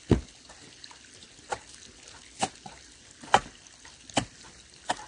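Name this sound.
taps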